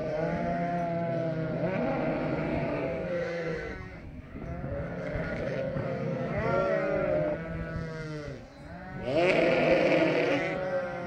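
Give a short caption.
A flock of ewes and young lambs bleating constantly, many overlapping calls of different pitches.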